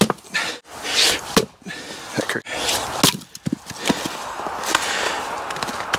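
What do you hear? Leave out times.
Fiskars splitting maul striking an ash round.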